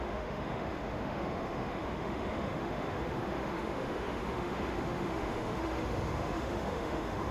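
Mercedes Actros 1840's 400 bhp turbo diesel engine idling steadily.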